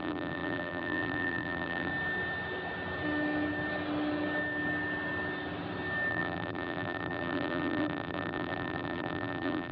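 High-speed spindle of a three-head CNC router engraving a wood door panel: a steady high whine over the hiss of the bit cutting wood. Near the end the whine begins to slide down in pitch.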